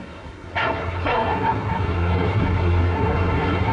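A British Rail diesel locomotive sounds its two-tone horn about a second in, a higher note then a lower one. The train then runs past with a steady rumble that grows a little louder.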